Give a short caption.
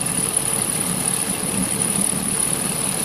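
Mini lathe running steadily through a milling cut with a milling attachment: an even machine hum with a thin high-pitched whine over it.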